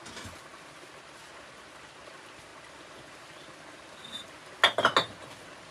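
A quick run of about four sharp clinks, hard objects striking together, a little after four and a half seconds in, over a steady background hiss.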